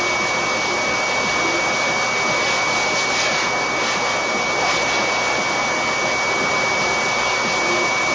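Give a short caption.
Corded electric dog clippers running steadily with a constant high whine while trimming a Yorkshire terrier's coat.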